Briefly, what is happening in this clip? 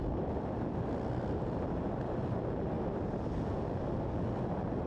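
Sport quad bike engines running and revving on the move, with rushing wind on the microphone.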